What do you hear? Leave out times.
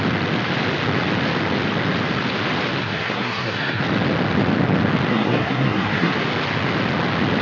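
Rushing water of a waterfall in spate in a rocky gully, a loud steady wash that swells and fades.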